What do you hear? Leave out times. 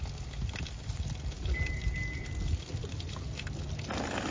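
Light rain falling on wet pavement, with a low rumble underneath.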